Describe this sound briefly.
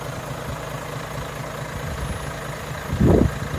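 Volvo FH4 500 tractor unit's 13-litre straight-six diesel idling steadily.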